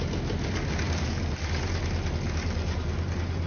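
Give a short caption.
Car ferry's diesel engine running astern, a loud steady low rumble, with propeller wash churning the water.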